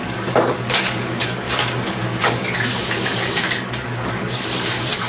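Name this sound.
spray paint can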